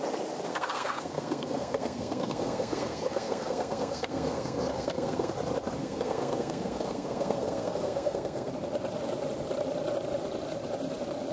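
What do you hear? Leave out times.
Skateboard wheels rolling steadily over plank decking, a continuous rumble with irregular clicks as the wheels cross the board joints.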